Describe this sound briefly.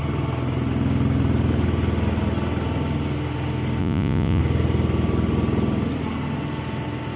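Hydraulic rice-straw baling press running.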